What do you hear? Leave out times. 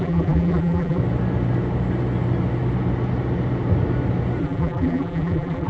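Steady road and engine noise of a moving car heard from inside its cabin, with a low, even hum.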